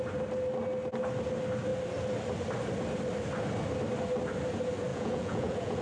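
Tokyo Monorail train running at speed, heard from inside the front car: the steady running noise of its rubber-tyred straddle-beam bogies, with a constant whine held at one pitch.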